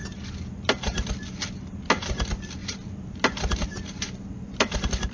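Mariner 40 hp two-stroke outboard turned over by hand with its starter rope, spark plugs out. There are four pulls, roughly every second and a half, each a short rattle of clicks and thumps as the engine spins.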